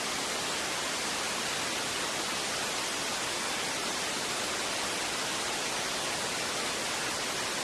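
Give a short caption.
Steady, even hiss, strongest in the high treble, with no distinct events or changes.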